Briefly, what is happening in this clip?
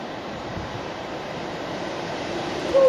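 Two Class 86 electric locomotives hauling a long container freight train past.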